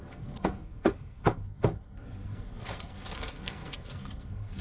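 Rotten wooden windshield framing of a boat's upper helm being wrenched loose by hand: four sharp knocks about a second in, then a spell of crackling and creaking as the old wood splits and gives way.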